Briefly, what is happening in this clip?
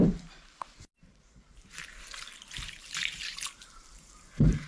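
Hands kneading a large batch of soft bread dough in a basin: irregular wet squelches, slaps and sticky clicks.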